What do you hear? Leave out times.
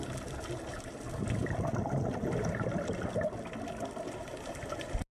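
Underwater audio picked up by a camera in its housing: a muffled low rumble with irregular gurgling of scuba divers' exhaled regulator bubbles.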